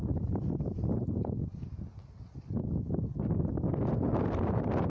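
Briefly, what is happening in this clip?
Wind buffeting a phone's microphone, loud and gusting, rising and falling.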